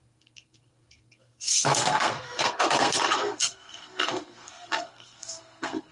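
Beyblade Burst spinning tops launched into a plastic stadium: a loud burst of dense rattling and clattering about one and a half seconds in as they land and collide, then separate knocks as they spin and strike each other and the stadium wall.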